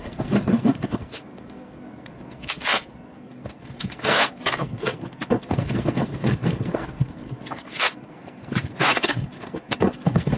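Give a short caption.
A large cardboard shipping box being assembled and sealed with packing tape by hand: cardboard scraping and rustling, with many short, sharp sounds of tape being pulled and torn.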